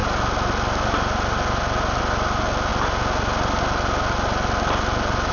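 Steady low hum with an even hiss, and a few faint clicks about a second and a half, three, and four and a half seconds in.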